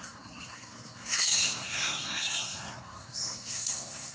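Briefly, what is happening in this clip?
Infant long-tailed macaque crying in a series of short, high-pitched squeals, about half a dozen, each falling in pitch: distress cries of a frightened baby monkey.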